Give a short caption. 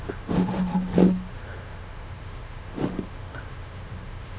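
Small handling noises, scrapes, taps and clicks, as a thin wire tool works a small sculpted head.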